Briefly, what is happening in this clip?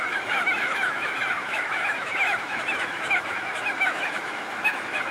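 A flock of birds calling continuously, many short calls overlapping one another, faint.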